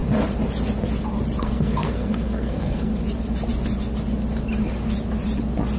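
Felt-tip markers scratching faintly on paper in quick, irregular colouring strokes as two letter shapes are filled in.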